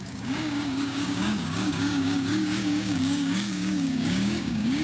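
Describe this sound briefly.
Mega mud truck engine revving hard and backing off over and over as the truck runs a dirt obstacle course, its pitch rising and falling.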